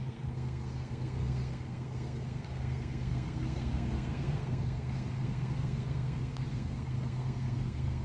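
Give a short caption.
Strong wind gusting through leafy trees and buffeting the microphone, with a steady low hum underneath.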